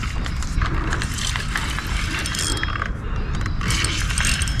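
Spinning fishing reel being cranked, its gears turning with a fine clicking whir as line is wound in.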